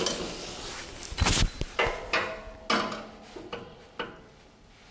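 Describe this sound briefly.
Metal clinking and knocking as a long bar and the drive belt are worked around the Exmark mower deck's pulleys and belt tensioner.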